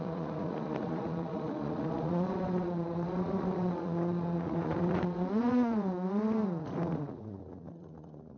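Small quadcopter drone's motors and propellers whining, heard through its own camera. The pitch wavers and swings up and down with the throttle, then sinks and fades as the drone settles onto the grass about seven seconds in.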